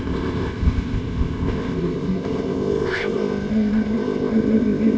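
Motorcycle engine running steadily at an easy cruising speed over a low rush of road and wind noise, its note creeping slowly higher and a little louder as the bike gathers speed. A brief high wavering tone sounds once about three seconds in.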